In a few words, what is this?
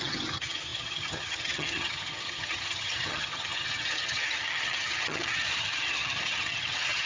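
frying pan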